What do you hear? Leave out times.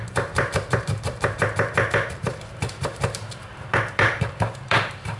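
Kitchen knife mincing garlic on a cutting board.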